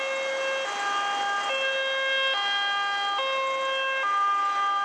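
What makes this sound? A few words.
ambulance siren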